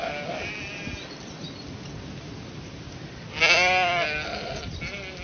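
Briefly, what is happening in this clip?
Zwartbles sheep bleating, about five wavering calls from different animals.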